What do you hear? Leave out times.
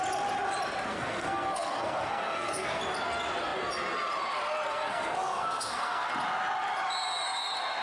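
Crowd chatter filling a school gym, with a basketball bouncing on the hardwood and short high sneaker squeaks during play.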